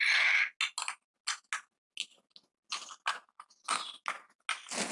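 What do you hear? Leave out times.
Light bulbs being fitted by hand into plastic bulb holders.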